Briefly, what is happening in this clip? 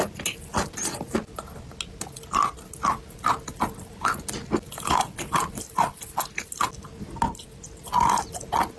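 Close-miked biting and chewing of a block of chalk: many sharp, irregular crunches with crumbly chewing between them.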